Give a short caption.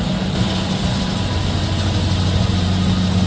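Kubota DC70 Plus combine harvester's diesel engine running steadily with a deep drone while the machine harvests rice.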